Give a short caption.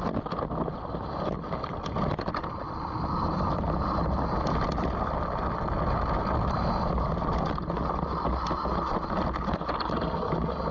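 Mountain bike riding fast down a dirt trail: knobby tyres rolling over dirt and leaves in a steady rough rumble, with the bike's frame and chain rattling in many small clicks and knocks.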